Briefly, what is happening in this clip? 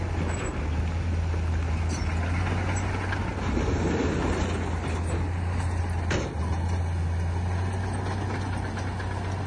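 Heavy diesel earthmoving machinery running: a steady deep engine drone that drops out briefly a few times, with occasional sharp clicks.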